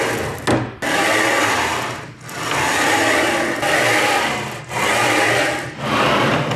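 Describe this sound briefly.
Cordless drill-driver driving screws in several short runs that spin up and stop.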